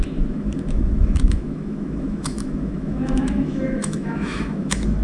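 Return key of an M1 MacBook Air pressed several times, giving only faint, soft clicks. The freshly reinstalled key is now quiet rather than snapping like a sticky key.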